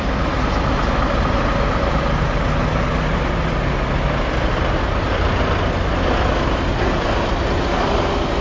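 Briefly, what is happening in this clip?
Scania truck engine running as it rolls slowly toward the camera in traffic.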